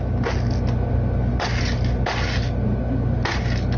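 Magazine being pushed into a pellet-gun sniper rifle's magazine well. It gives a few sharp clicks, then rubbing and knocking noises as it is fitted and seated.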